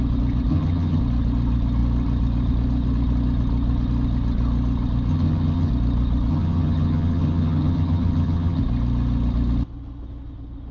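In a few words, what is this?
aircraft engine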